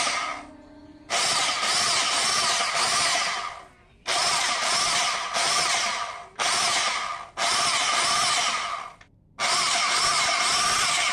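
Hitachi electric jackhammer, its motor's stator and rotor freshly rewound after burning out, running in six short bursts as the trigger is squeezed and released: a test run after the repair.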